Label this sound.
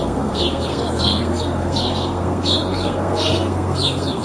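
songbird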